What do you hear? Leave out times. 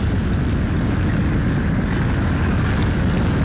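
Many motorcycle engines running together in a slow procession, a steady loud rumble.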